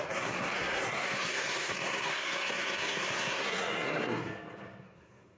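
A firework fizzing and crackling steadily for about four seconds, then fading away.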